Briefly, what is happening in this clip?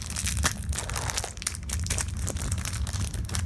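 Thin plastic wrapper crinkling and tearing as it is pulled off a small 30mm puzzle cube by hand.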